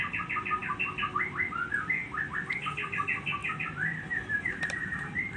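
A small bird singing a fast, continuous run of high chirps, about seven a second, with a few sliding warbled notes partway through.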